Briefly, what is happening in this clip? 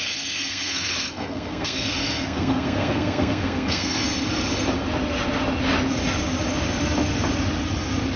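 Freight train wagons rolling past. Their wheels squeal with high tones through the first part.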